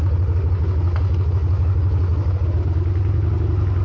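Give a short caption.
1998 Harley-Davidson Sportster XL1200C's 1200 cc air-cooled V-twin running loud through a short open exhaust pipe, held at a steady, even pace while the bike is ridden along a trail.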